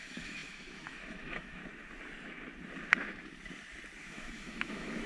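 Steady hiss and scrape of sliding downhill over groomed, crusty snow, with wind on the microphone. A sharp click about three seconds in, and a couple of fainter ones near the end.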